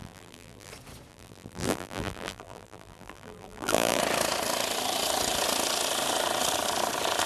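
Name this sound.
money counter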